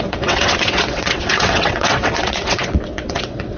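Plastic wrapping crinkling and crackling in quick, irregular bursts as plastic-wrapped wax melt packages are handled, with one louder crackle a little before halfway.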